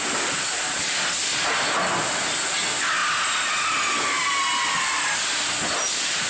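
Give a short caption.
GN 3021C thermoforming machine running in production: a loud, steady hiss of air with a high-pitched whine over it and a few short squeaks.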